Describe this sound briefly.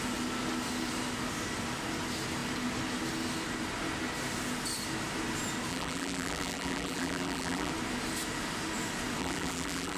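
Steady running noise of a Murata QPRO link coner, an automatic yarn-winding machine fed directly from a ring spinning frame. It is a constant dense whir with a steady low hum and a few faint ticks.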